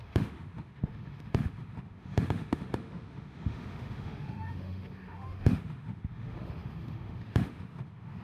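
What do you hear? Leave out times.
Aerial fireworks display.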